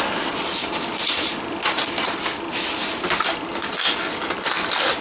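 Small cardboard box being handled and opened by hand: light scraping and rustling of cardboard flaps with scattered clicks and taps, the loudest about four seconds in.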